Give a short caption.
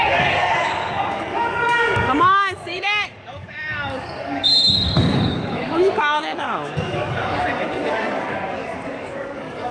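Basketball being dribbled on a hardwood gym floor, with short sneaker squeals from players cutting on the court, under steady spectator chatter.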